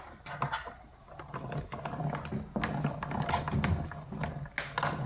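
Hand-cranked die-cutting and embossing machine being cranked, the plates and die passing through its rollers with a run of irregular clicks that gets busier after a couple of seconds, with a sharper click near the end.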